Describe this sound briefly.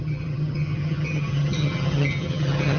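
Metra diesel commuter train passing close by.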